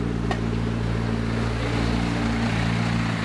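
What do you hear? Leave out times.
McLaren P1's twin-turbo V8 idling steadily.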